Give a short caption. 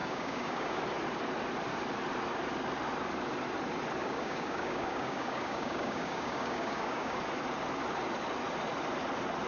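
MH-65 Dolphin helicopter hovering overhead.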